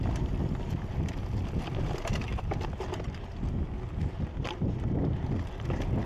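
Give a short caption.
Mountain bike riding down a dirt singletrack: tyres running over dirt and stones.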